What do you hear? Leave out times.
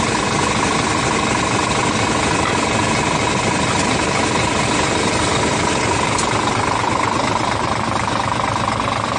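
Scania R truck's diesel engine idling steadily, heard close up at the engine.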